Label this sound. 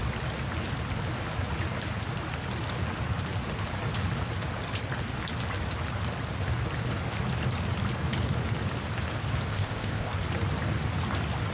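rain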